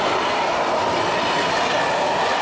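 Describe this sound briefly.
Container flat wagons of a long electric-hauled freight train rolling past, with wheel and rail noise and a steady whining tone.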